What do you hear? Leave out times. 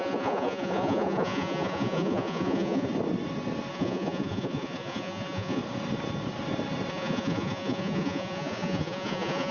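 Caterpillar asphalt paver's diesel engine running steadily at work, a continuous machine drone with a steady whining tone over it.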